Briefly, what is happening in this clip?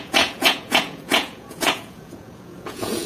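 Kitchen knife chopping onion on a wooden cutting board.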